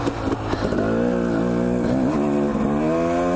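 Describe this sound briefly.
Husqvarna TE 250 two-stroke dirt bike engine revving up and down with the throttle as it is ridden.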